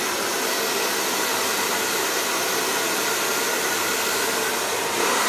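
A 2000-watt handheld hair dryer running steadily on low heat, drying damp hair: an even rush of blown air that swells slightly near the end.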